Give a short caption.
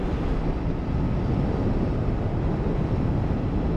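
Motorcycle riding at road speed: a steady rush of wind over the microphone with the engine's note underneath, rising and falling a little as the throttle changes.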